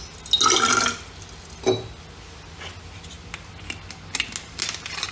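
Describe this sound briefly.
Magnetic stirrer humming low and steady under a beaker of solution.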